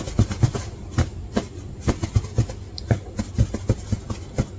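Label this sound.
tapping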